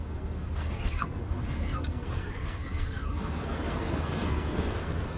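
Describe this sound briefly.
Sea surf washing against a breakwater under steady wind buffeting the microphone.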